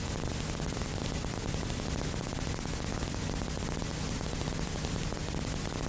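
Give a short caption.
Recording noise with no sound of the scene itself: a steady hiss and a low mains-type hum under dense fine crackle.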